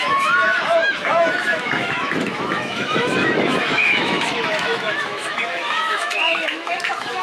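Many high-pitched female voices calling and shouting over one another, players and spectators at a netball match, with a few short sharp knocks among them.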